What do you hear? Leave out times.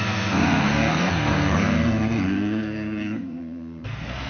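Motocross bike engines revving hard and accelerating on a dirt track, pitch rising and falling with throttle and gear changes.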